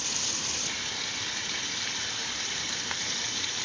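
Chicken and potato masala frying in a steel pan: a steady sizzle.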